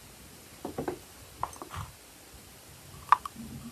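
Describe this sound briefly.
A plastic container and its lid clicking and knocking as they are handled and opened. There are a few sharp knocks with a short ring.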